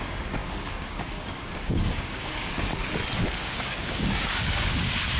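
Wind buffeting the microphone with a low rumble, a few soft footstep thumps, and the hiss and splash of a fountain's water jets growing louder in the second half.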